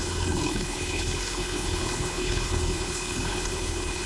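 WEN The Detailer 10-inch random orbit waxer running steadily, its electric motor humming with a steady whine as the bonnet buffs a jet ski's hull.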